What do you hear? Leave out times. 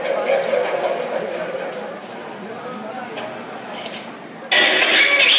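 Voices and chatter echoing in a large arena.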